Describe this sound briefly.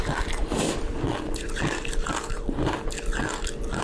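Close-miked chewing of a mouthful of shaved ice.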